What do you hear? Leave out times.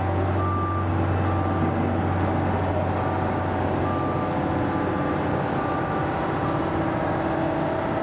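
Heavy diesel construction machinery running with a steady low drone.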